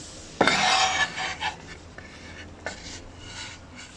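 A kitchen knife knocks onto a wooden cutting board and scrapes across it, pushing chopped spring onion along. The loudest sound is a knock and scrape about half a second in, followed by a few fainter scrapes.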